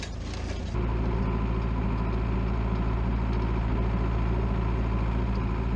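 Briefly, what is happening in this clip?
International Harvester 845 XL's four-cylinder diesel engine running steadily under load while towing a meadow harrow.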